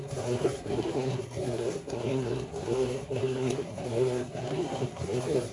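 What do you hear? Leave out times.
Electrolux Turbo Flex LQ11 top-loading washing machine agitating: the agitator churns the laundry back and forth through the wash water.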